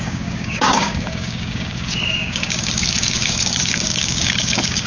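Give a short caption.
Tap water from a plastic barrel spigot running into a stainless steel bowl as vegetables are rinsed by hand in it, with several sharper splashes.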